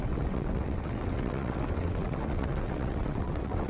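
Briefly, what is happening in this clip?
Wind buffeting the microphone on a center console boat running at speed, over the drone of its engine and water rushing and splashing along the hull. A steady, loud, unbroken noise.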